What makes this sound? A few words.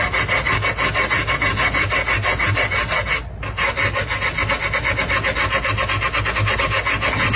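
fiberglass pen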